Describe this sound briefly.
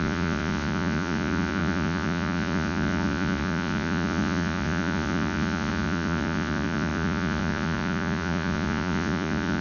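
Steady mechanical hum of aquarium tank equipment such as a water pump, holding several constant tones with a faint higher whine above them.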